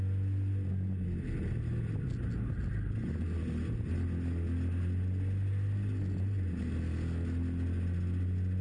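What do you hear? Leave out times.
A small race car's engine heard from inside the cabin, running loud and hard around a track. The engine note shifts in pitch several times as the throttle and gears change.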